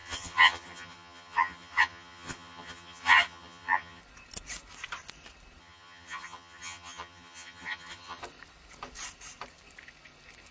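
Close-miked eating of instant noodles: slurping and chewing with wet mouth clicks. A few short high squeaks come in the first half.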